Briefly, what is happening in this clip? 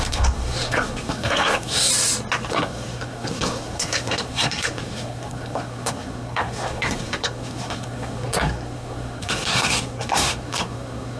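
Eating at a table: irregular soft clicks and brief clatter of utensils against bowls, with chewing, over a faint steady low hum.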